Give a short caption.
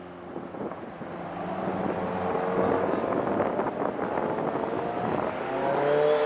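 A series of cars accelerating hard away one after another, engines revving and climbing in pitch through the gears, the sound changing abruptly between cars.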